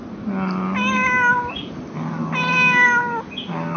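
Tabby stray cat meowing over and over while being stroked, a run of short meows about one a second.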